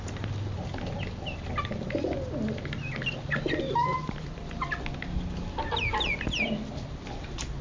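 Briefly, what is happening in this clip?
Chickens clucking softly here and there as they forage, with pigeons cooing.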